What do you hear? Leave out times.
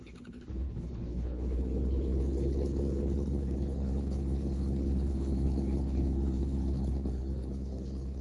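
Kawasaki Ninja 400's parallel-twin engine idling on a cold start through an Orion slip-on exhaust, gradually settling quieter.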